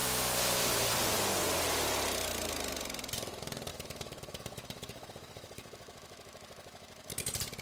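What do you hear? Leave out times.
Briggs & Stratton single-cylinder engine with a see-through head, running at full throttle on nitromethane with a loud, steady note.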